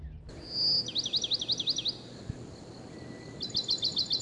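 A songbird singing: a held high whistle, then a run of about seven quick down-slurred notes, and after a short pause a faster run of short repeated notes. It starts abruptly about half a second in.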